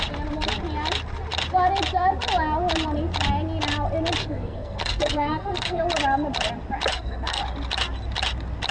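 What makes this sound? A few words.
speech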